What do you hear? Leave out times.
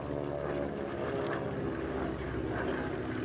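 A Beechcraft 18's twin radial piston engines and propellers droning steadily as the aircraft flies past on a display pass.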